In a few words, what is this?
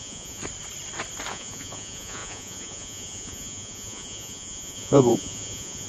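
crickets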